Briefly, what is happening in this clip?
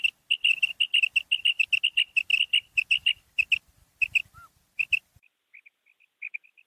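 Female common quail giving its short 'kirak' call, the call quail hunters use as a lure. First comes a scattered run of sharp calls over a hiss of background noise.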